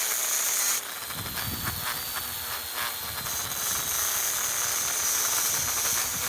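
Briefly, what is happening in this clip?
Handheld rotary tool running at high speed, its whine dipping and rising a little as an abrasive polishing point grinds on a white copper ring.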